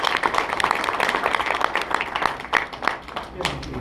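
Scattered applause from a small audience: separate claps that thin out and stop a little after three seconds in.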